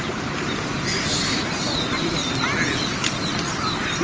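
Outdoor ambience: steady background noise with a few faint, short chirping calls from animals about halfway through.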